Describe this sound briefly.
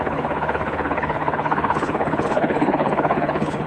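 Helicopter in flight.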